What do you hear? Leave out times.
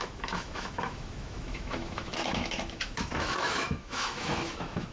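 Irregular clicks, taps and rattles of hands taking knobs and switches off a steel VFD enclosure and handling its wiring.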